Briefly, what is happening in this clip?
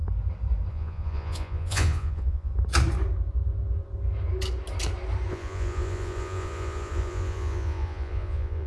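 Relays and contactors in a lift control cabinet click in sharply several times.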